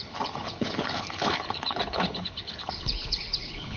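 Short clicks and taps from hands working a fly in a tying vise through the first two and a half seconds, with small birds chirping and singing in the background; a quick run of high chirps comes about three seconds in.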